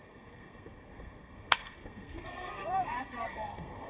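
A single sharp crack of a wooden bat hitting a pitched baseball a little under two seconds in, followed by shouting voices as the fly ball carries to the outfield.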